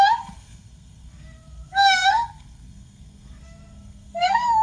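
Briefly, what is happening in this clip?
A black cat meowing over and over.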